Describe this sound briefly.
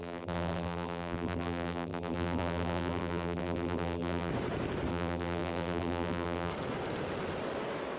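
Many machine guns firing at once from a crowded firing line: dense, continuous full-auto fire with bursts overlapping so closely that they never break.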